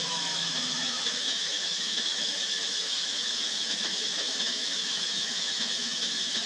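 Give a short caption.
Steady high-pitched insect chorus, an unbroken shrill drone that keeps an even level.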